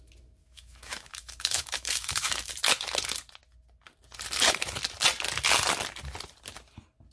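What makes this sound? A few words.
card pack wrapper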